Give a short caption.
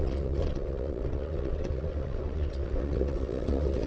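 Off-road vehicle driving on a rough dirt trail, heard from inside the cab: a steady low engine and road rumble with frequent small clicks and knocks as it rolls over the uneven ground.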